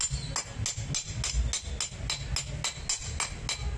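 Repeated sharp metal-on-metal knocks, about four a second, from a hand-held metal tool tapping a new 608 ball bearing into its seat in a mixer grinder's motor end housing, driving the replacement bearing home.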